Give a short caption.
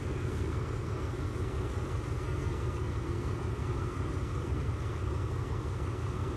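Diesel-electric locomotive idling steadily at a standstill, with a deep, even engine hum and no change in pitch.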